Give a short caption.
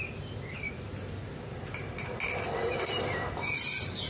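Dry puffed rice scattered into glass cups.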